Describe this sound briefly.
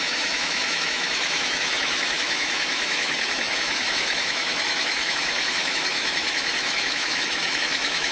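Band sawmill running steadily as its blade saws lengthwise through a teak log, a loud, even machine noise with a steady whine from the blade.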